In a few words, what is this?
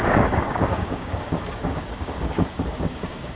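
thunderstorm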